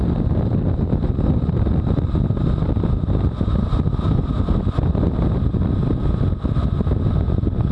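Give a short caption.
BMW R1200GS flat-twin engine running at moderate road speed, mostly covered by steady wind noise on the bike-mounted camera's microphone.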